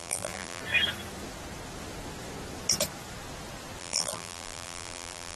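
Three faint computer mouse clicks, each a quick pair of ticks from the button going down and coming up, against near silence.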